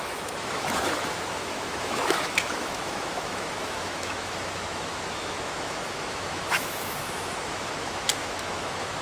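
Shallow river flowing over rocks, a steady rushing hiss, with a few brief faint clicks.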